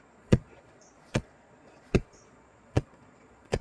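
A blade chopping down through tree roots in earth, five evenly spaced strikes about one every 0.8 s, cutting the root away to clear the hole.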